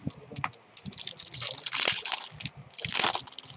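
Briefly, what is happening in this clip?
Foil trading-card packs being torn open, with wrapper crinkling and cards shuffled by hand.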